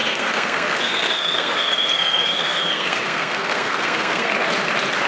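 Crowd applauding and cheering steadily. In the first half, a shrill wavering whistle is held for about two seconds.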